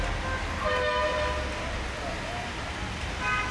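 A short, steady horn-like toot about a second in, and another brief one near the end, over a steady low hum from the open-air sound system.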